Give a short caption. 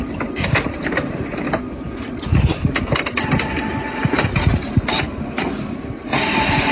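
All-in-one printer running a page.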